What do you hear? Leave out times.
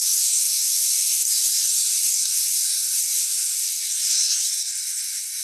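Hand file rasping across the machined metal surface of a model-locomotive cylinder block: a steady, high hiss that slowly fades, with a few faint clicks.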